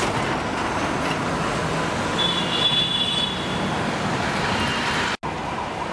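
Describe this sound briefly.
A siren holding a steady tone.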